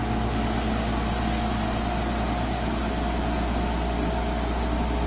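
Boat motor running steadily: an even drone with a few constant low hum tones and a hiss over it.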